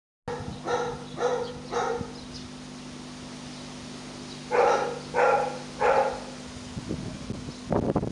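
French bulldog puppy giving short, high-pitched yaps in two sets of three, the second set louder. Rustling and light knocks near the end, over a steady low hum.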